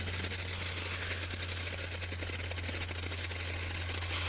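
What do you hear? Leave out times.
Three strobe fireworks (Lesli Doggo Beat strobe pellets) burning at once: a dense, rapid crackling buzz of tiny pops.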